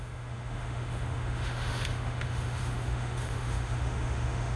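A steady low machine hum that slowly grows louder, with a few faint metallic clinks about two seconds in as steel combination wrenches are set into a canvas wrench roll.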